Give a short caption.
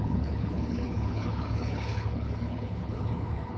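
Low, steady rumble of a column of heavy military trucks, among them a missile launcher carrier, driving away. It fades gradually as the vehicles recede.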